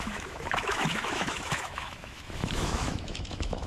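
A hooked chum salmon thrashing and splashing in shallow water at the bank, in irregular bursts of splashes, the heaviest about a second in and again near the end.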